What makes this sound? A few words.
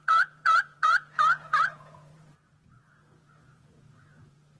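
turkey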